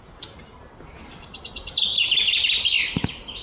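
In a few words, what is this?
animal calls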